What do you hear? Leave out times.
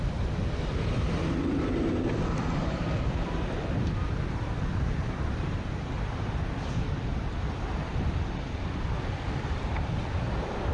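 Steady wind rumble on a moving bicycle's camera microphone, mixed with the engine and tyre noise of cars passing in the next lanes.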